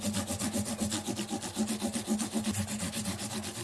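Fine 600-grit sandpaper rubbed quickly back and forth over a guitar's metal frets, in even strokes about eight a second. It is rounding off and smoothing the fret crowns to a near-polish after levelling.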